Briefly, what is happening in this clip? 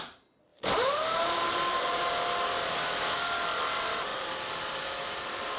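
Electric drill boring a 3/8-inch hole through rusty square steel tubing.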